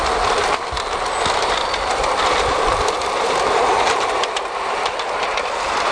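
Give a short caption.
Tri-ang O gauge model Hymek diesel locomotive with a new 6 V motor, pulling eight coaches: a steady whirr of the motor and the wheels rolling on the track.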